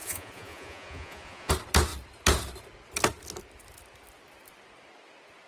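Garlic cloves being crushed: a few light clicks, then four sharp knocks in quick succession, the loudest about one and a half seconds in.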